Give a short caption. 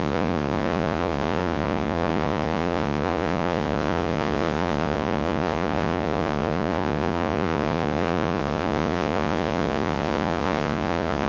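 Heavy wind noise buffeting the microphone of a handlebar-mounted camera on a moving 1991 Suzuki GSX 750 F Katana.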